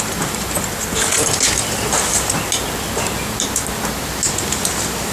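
Metal snap hooks on homemade webbing straps clicking and clinking as they are clipped onto a motorcycle's sissy bar rack and bag. Scattered light clicks, with a quick cluster about a second in.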